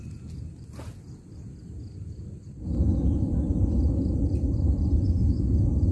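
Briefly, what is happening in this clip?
Outdoor ambience with a steady high insect drone.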